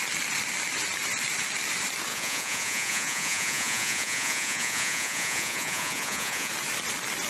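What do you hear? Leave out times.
Fast-flowing floodwater rushing past the bank, a loud steady noise.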